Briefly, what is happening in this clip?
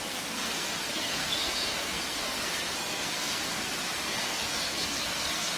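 Steady rush of falling water from a mountain waterfall.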